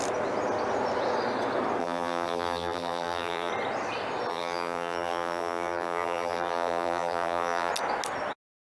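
Steady outdoor background noise with small birds chirping faintly over it. Two sharp clicks come about seven and a half seconds in, and then the sound cuts off abruptly.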